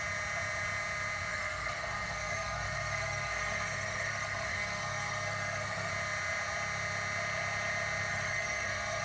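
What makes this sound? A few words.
lathe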